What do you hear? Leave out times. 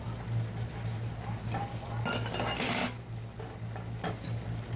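Kitchen scissors snipping sun-dried tomatoes over a saucepan of simmering cream sauce, over a steady low hum.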